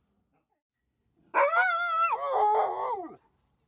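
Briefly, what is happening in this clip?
A dog howling: three long howls whose pitch wavers up and down.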